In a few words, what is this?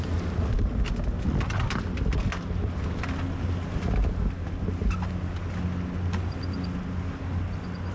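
boat engine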